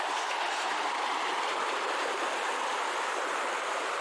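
River water running, a steady, even rushing sound.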